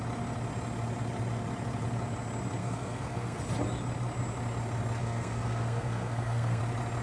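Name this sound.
garbage truck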